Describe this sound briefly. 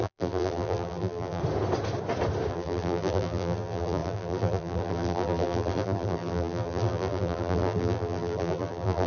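Narrow-gauge tourist train heard from an open carriage: wheels rolling and clattering over the rail joints in a steady run.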